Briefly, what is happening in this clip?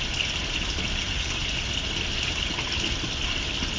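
Steady rush and trickle of a small stream, an even noise that doesn't change.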